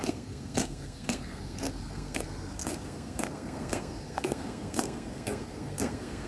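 Marching boots of a three-man honor guard striking stone paving in step, a sharp even heel strike about twice a second, some strikes slightly doubled where the feet do not land together.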